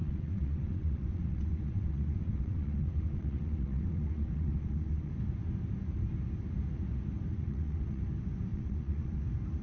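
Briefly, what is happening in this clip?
Steady low rumble of a Boeing 777-300 airliner's engines and slipstream, heard inside the passenger cabin during the descent to land.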